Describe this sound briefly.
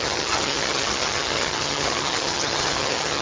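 Floodwater rushing over and around a submerged low-water bridge, a steady loud wash heard from inside the cab of a Land Rover Defender 110 as it drives across.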